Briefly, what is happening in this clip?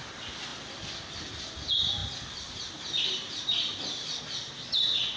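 Birds chirping: short, high calls that drop slightly in pitch.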